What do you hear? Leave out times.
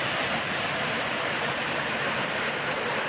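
Water pouring over a small stone weir spillway.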